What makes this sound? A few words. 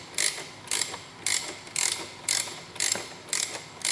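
ratchet wrench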